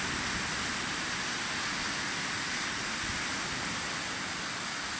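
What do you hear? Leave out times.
Waves breaking on a beach and wind on the microphone: a steady rushing noise that swells and eases slowly.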